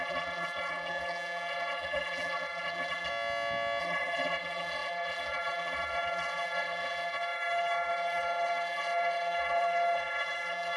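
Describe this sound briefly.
Federal Signal 3T22 outdoor warning siren sounding the steady alert signal of a routine monthly test: a loud, sustained three-tone chord held at constant pitch with no rise or fall.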